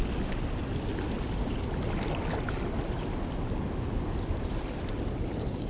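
Steady low rumble of wind on the microphone over the rush of flowing river water.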